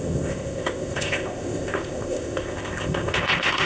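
Sharp clicks of a wooden applicator stick tapping and rattling in a plastic bottle of liquid latex: a few scattered clicks, then a quick run of clicks near the end, over a steady low hum.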